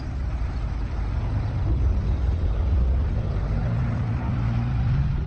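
A city bus driving by: a steady low engine rumble with road noise, rising a little towards the end before cutting off suddenly.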